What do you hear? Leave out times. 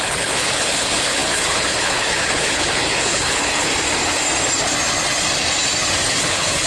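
Norfolk Southern mixed freight train's boxcars and tank cars rolling past, a loud, steady rumble of steel wheels on the rails.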